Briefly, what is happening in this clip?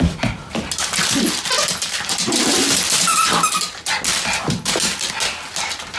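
Rat terrier's claws clicking and skittering on a hardwood floor as it scrambles around at play.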